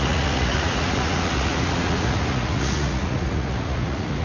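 Steady road traffic noise from a busy city street, with a short hiss about three seconds in.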